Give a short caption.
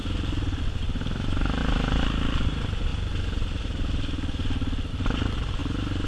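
TaoTao TBR7 dual-sport motorcycle's single-cylinder four-stroke engine running at low trail speed, the throttle easing off and back on a few times, with frequent short jolts and rattles as the bike rides over rough dirt and leaves.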